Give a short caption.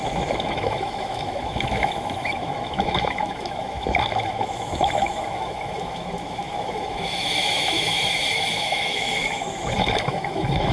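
Underwater ambience picked up by a diver's camera.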